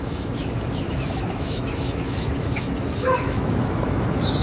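Outdoor background of steady insect chirping, with a short animal call falling in pitch about three seconds in and a small high chirp near the end.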